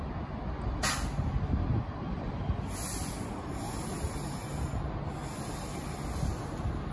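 Avanti West Coast Class 390 Pendolino electric train at the platform with a steady low hum. A short burst of air hiss comes about half a second in, then longer hissing of released air from about two and a half seconds in until near the end.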